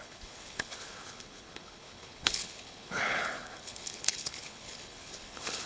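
A few sharp snaps and knocks and one short rustle, from twigs and camp gear being handled while setting up a campfire.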